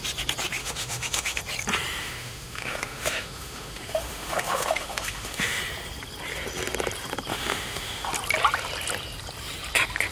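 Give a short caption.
River water splashing and trickling around the carcass.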